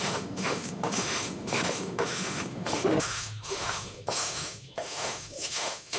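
Wooden spatula stirring dry lentils, seeds and coconut pieces around a nonstick pan as they dry-roast on low heat: a rhythmic rattling scrape, about two to three strokes a second.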